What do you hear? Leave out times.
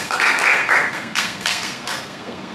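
Audience clapping.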